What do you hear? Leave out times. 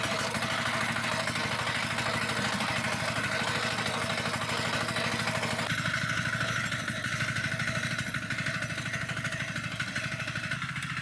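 Six-horsepower single-cylinder diesel engine of a Kentavr MB 2060D walk-behind tractor running steadily, with a rapid chugging beat, while the tractor is driven along.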